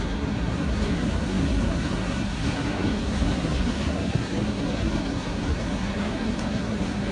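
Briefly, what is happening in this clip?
Freight cars (tank cars and covered hoppers) of a manifest train rolling past close by: a steady rumble of steel wheels on the rails.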